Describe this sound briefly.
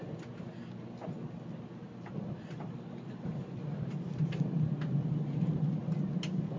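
Steady low rumble of a Shinkansen bullet train running, heard from inside the passenger cabin.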